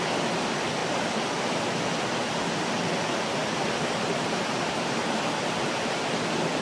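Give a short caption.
Steady rushing noise of running water, with no other sounds standing out.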